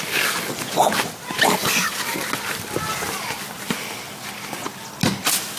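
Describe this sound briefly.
A soccer ball being kicked on a grass lawn: a few short thuds.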